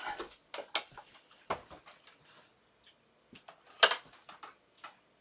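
Scattered clicks and knocks of objects being handled and moved while someone rummages for a cable, with one sharp, much louder knock about four seconds in.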